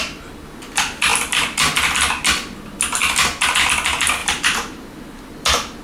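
Typing on a computer keyboard: two quick runs of keystrokes separated by short pauses, then a single keystroke near the end.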